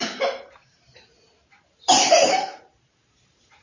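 A person coughing twice: a short cough just after the start and a louder, longer one about two seconds in.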